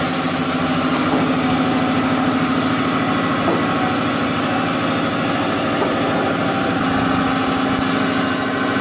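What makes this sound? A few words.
labelling machine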